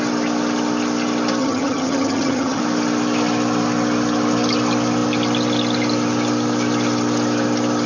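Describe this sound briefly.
Water steadily trickling and splashing into an aquaponics fish tank, over the constant hum of the system's pump.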